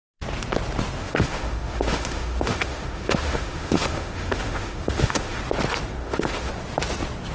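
Footsteps as a toddler doll is walked down the stairs of a toy bunk bed: light, sharp taps, about two to three a second, after a brief silence at the start.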